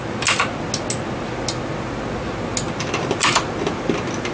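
Computer keyboard and mouse clicks: a dozen or so short, irregular clicks, the loudest about three seconds in.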